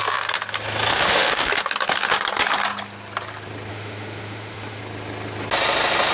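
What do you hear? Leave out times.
Car engine idling as the tyre rolls slowly over plastic toys, which crack and crunch under it in about five bursts. The steady engine noise jumps in level between short clips.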